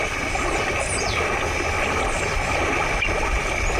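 Rain-swollen, muddy river in flood flowing past, heard as a low, steady rushing noise of water.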